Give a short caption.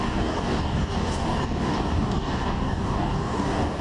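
Ford Mustang GT/CS V8 driven hard on a race track, heard from inside the cabin: the engine note rises and falls as the car accelerates and slows through the corners, over steady road and wind noise.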